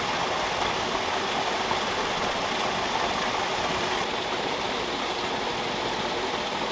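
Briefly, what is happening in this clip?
Shallow water running steadily through a small pond channel, a continuous rushing stream sound.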